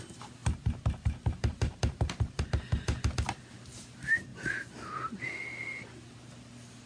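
A rubber stamp on a clear acrylic block tapped quickly and repeatedly on an ink pad, about twenty dull taps in three seconds, inking it. Then a person whistles a few short notes, the last one held.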